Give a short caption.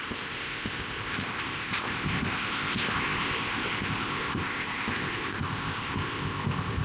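Outdoor street ambience.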